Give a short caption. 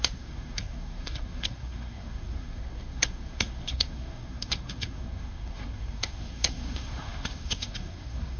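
Torque wrench clicking as cylinder head bolts are tightened in sequence to 40 N·m, the wrench's click marking the set torque on each bolt. The sharp clicks come at irregular intervals, sometimes two close together, over a low steady hum.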